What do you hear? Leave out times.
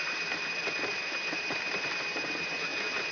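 Yak-42D cockpit voice recorder audio during the takeoff roll: a steady hiss of cockpit noise with a constant high-pitched tone.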